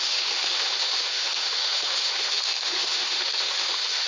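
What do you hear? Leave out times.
Shallow rocky creek trickling over stones: a steady, even wash of running water.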